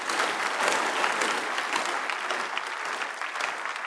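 A large congregation applauding: dense clapping that swells to its loudest about a second in, then carries on steadily and eases slightly near the end.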